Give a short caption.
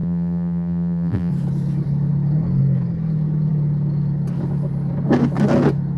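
Car engine idling with a steady low hum heard from inside the cabin, while the windshield wipers sweep the rain-wet glass on an intermittent setting.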